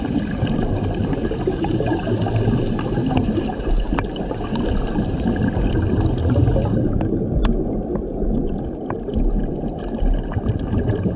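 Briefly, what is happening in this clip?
Scuba regulator heard underwater.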